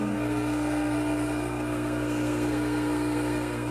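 Espresso machine's pump buzzing steadily while a double shot extracts from the portafilter into a shot glass.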